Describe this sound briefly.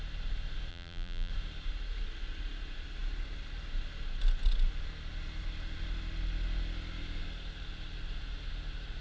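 Honda Dio scooter under way at low speed: wind rumbling on the microphone over the steady note of the scooter's small engine, with a few short knocks.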